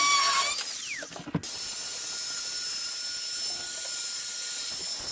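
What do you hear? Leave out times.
A corded angle grinder whines faintly at the bolt holes in steel bed mounts.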